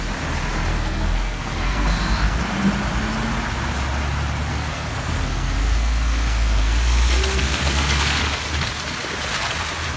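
Road vehicles driving through standing floodwater: the low rumble of a school bus's engine as it passes, over the hiss of tyres through water, with a louder hiss around seven and a half seconds in.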